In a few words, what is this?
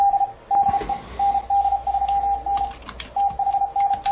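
Morse code tone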